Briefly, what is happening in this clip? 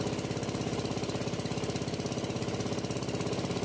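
Small engine of a motorized outrigger boat running under way.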